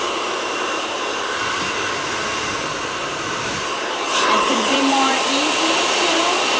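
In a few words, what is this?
hair dryer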